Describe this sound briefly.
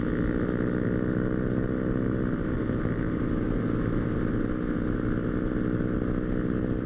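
Small-bore motorcycle engine running steadily at cruising speed, its pitch shifting only slightly with the throttle, over a low rumble of wind.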